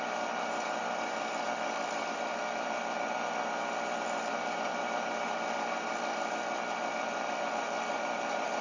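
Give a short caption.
Grizzly wood lathe running steadily while a gouge cuts the outside of a spinning walnut bowl blank. The motor's steady whine sits under a rough, flickering hiss from the cut.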